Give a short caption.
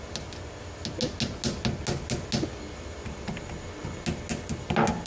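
Metal spoon clicking and tapping against a frying pan and grapefruit halves.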